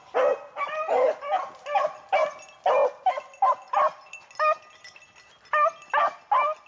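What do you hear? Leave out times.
A pack of beagles baying in short, overlapping barks as they run a rabbit's track through brush.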